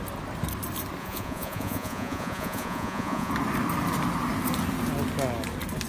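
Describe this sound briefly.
Chatter of people standing in a long sidewalk queue, voices passing by as the recorder walks along the line, over a low steady hum.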